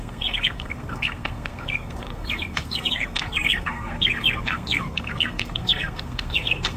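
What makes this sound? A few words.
budgerigar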